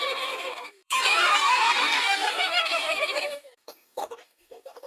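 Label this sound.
baby laughter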